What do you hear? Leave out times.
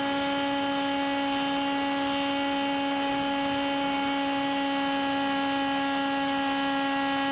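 Sky Surfer RC plane's electric pusher motor and propeller whining steadily in flight, heard from the onboard camera.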